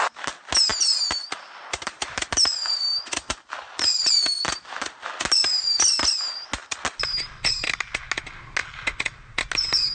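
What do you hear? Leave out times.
Fireworks going off.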